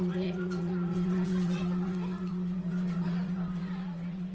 Pupils ringing the peace bell in Hiroshima Peace Park.
Recorded with Olympus DM-550
中国地方, 日本, November 2019